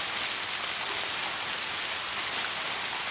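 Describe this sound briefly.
Steady rain ambience, an even hiss of falling rain. A few short sharp clicks stand out from it, three in all.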